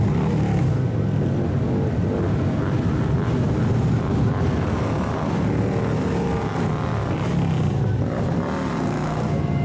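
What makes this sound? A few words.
motorcycle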